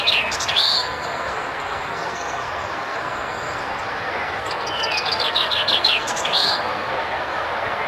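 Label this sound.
birds and stream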